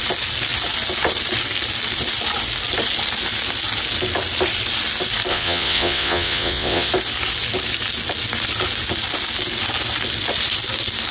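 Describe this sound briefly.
Peanuts, onion and chillies sizzling in hot oil in a nonstick pan while a silicone spatula stirs them, with scattered clicks and scrapes against the pan.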